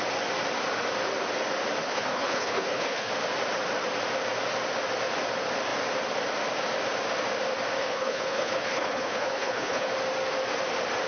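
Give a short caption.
Steady rush of water spraying from the nozzle arches of an automated touchless truck wash onto a truck, with a faint steady whine of machinery underneath.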